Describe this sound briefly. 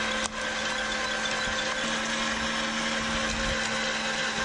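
Electric meat grinder's motor running steadily while grinding soft slime through the plate.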